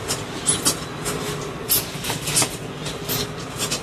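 A rusty screw being turned out of a gas forge's steel top with a small hand tool: faint, irregular scratchy clicks and scrapes of metal on metal.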